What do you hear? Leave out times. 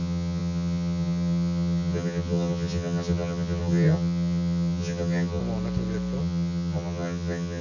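Steady electrical mains hum in a microphone or mixer feed, a constant buzz made of several level tones.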